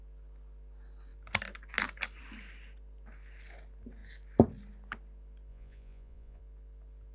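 Drafting instruments handled on a drawing board: a few clicks and taps as a plastic set square and ruler are set down and moved, some brief scraping of plastic over paper, and one sharper knock about four and a half seconds in, over a faint steady hum.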